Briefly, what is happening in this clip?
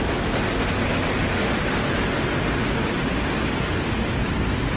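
Steady rain falling, an even hiss.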